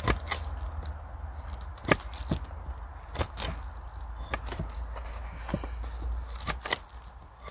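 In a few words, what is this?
drawknife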